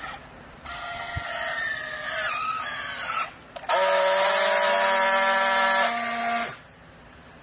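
Battery-powered handheld strapping tool working on a plastic strap around a bale. First comes a motor whine of about two and a half seconds that sinks slightly in pitch as the strap is tensioned. After a short pause a louder, steady whine runs for about three seconds while the tool friction-welds the strap joint, then it stops sharply.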